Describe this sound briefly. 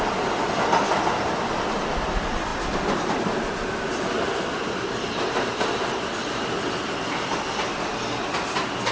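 Subway train running on the rails.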